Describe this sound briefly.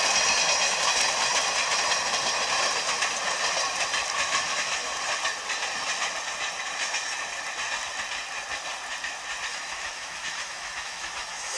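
JNR C12-class steam tank locomotive C12 66 passing with its coaches, the noise of its running slowly fading.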